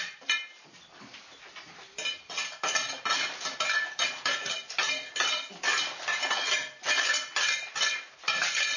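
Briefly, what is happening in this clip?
Steel mason's trowel scraping and clinking against stone and cement mortar in rapid, repeated strokes while the rubble-stone infill is packed and rough pointed.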